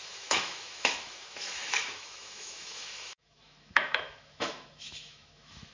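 Kitchen utensils knocking and clinking in cooking: three sharp knocks in the first half over a steady hiss, then, after a sudden break, a quicker run of lighter clinks.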